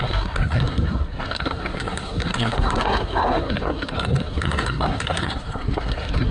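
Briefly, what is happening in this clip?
Mountain bike running down a rough, stony natural trail, rattling in a dense, irregular string of sharp clicks and knocks. Wind rumbles on the microphone underneath.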